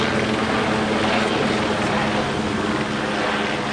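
Helicopter circling overhead, its engine and rotor making a steady drone.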